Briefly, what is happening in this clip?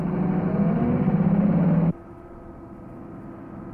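Bedford truck engine pulling hard up a steep, winding hill road.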